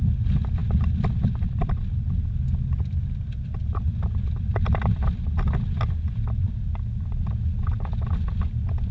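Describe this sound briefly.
Inside a car driving on a dirt road: a steady low rumble of engine and tyres, with frequent short knocks and rattles as it goes over the rough surface.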